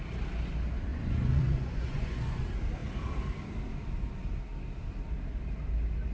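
A Suzuki car driving slowly in town traffic, heard from inside the cabin as a steady low engine and road rumble.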